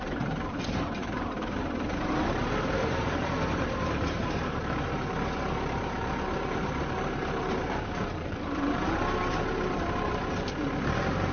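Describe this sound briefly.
Tractor engine running steadily under load, driving a straw baler through its PTO shaft.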